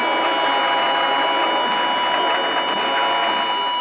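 Steady hiss with several thin, high, unchanging whining tones over it: the noisy background of an old sampled film or documentary soundtrack, just before its narration starts.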